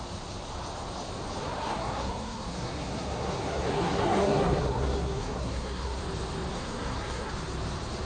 Walking in the park, Through the viaduct, Traffic sound, In the park, Cicadas
Daxi District, Taoyuan City, Taiwan, 25 July 2017, 05:30